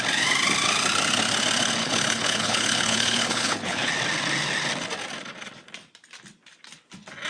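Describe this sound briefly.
Electric motor and gears of a cheap toy RC car driving across the floor, heard from a phone riding on the car.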